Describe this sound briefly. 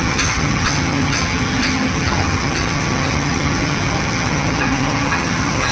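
Tata Hitachi crawler excavator running: a steady low diesel engine hum with higher tones that step up and down as the boom and bucket work.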